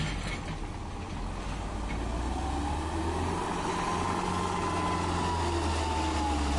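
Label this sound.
truck engine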